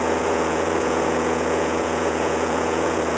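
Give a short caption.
Cessna 172's piston engine and propeller running at a steady drone at takeoff power, heard from inside the cabin as the plane leaves the runway and climbs out. The pitch and level hold even throughout.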